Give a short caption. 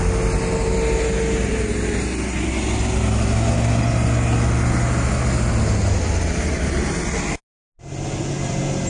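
Loud, steady drone of heavy diesel trucks' engines pulling up a steep hill, the pitch shifting a couple of times.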